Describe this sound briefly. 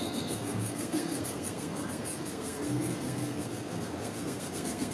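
Red colored pencil scratching across paper in quick repeated back-and-forth strokes, faint.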